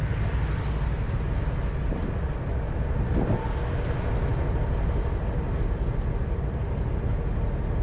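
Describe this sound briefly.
Semi truck's diesel engine running under way with the windows down, its low drone mixed with road and wind noise.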